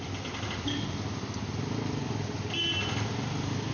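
Heavy rain falling onto a flooded street, a steady hiss, over a low rumble of motor traffic. A short high-pitched tone sounds about three seconds in.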